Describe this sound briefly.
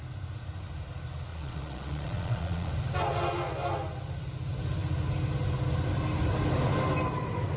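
CSX freight train's diesel locomotives approaching and passing close by, the deep engine rumble growing steadily louder.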